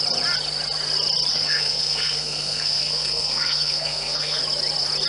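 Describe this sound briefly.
Chorus of insects, likely crickets, chirping in a steady high-pitched trill.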